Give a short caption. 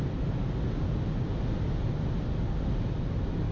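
Cabin noise of a Ford S-MAX cruising at motorway speed: a steady, deep drone of tyre and wind noise that holds evenly throughout.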